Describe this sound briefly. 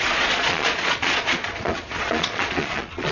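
Crumpled kraft packing paper crinkling and rustling as it is pulled out of a cardboard box, with the box's cardboard flaps scraping and knocking, in an irregular string of crackles.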